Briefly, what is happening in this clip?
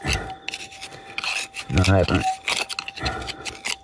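Thin metal pick scraping and prying at rock and packed soil in a bedrock crevice: a string of short scratches and clicks, with a faint steady tone behind.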